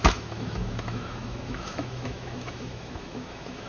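A single sharp click about a quarter second in, then a steady low hum in a small room, with a few faint ticks about two seconds in.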